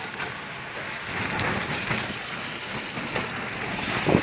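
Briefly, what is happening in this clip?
Rain and wind in a strong storm, a steady rushing noise.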